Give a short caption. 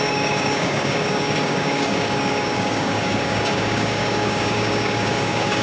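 Steady machine drone with a constant high whine, from equipment running on a concrete pour.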